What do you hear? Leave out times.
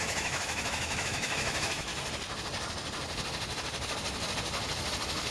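Union Pacific passenger cars clattering past on the rails. After an abrupt cut comes a loud, steady rush.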